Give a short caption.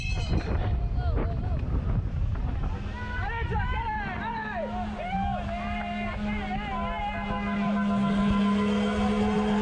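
Rumble of a mountain bike's tyres on a dry dirt trail and wind on the body-mounted camera, with frequent knocks from the bike over rough ground. Spectators shout and cheer along the course.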